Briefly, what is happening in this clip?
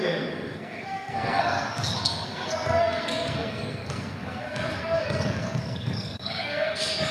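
A basketball bouncing on a hardwood court during play, with scattered voices of players and spectators echoing in a large gymnasium.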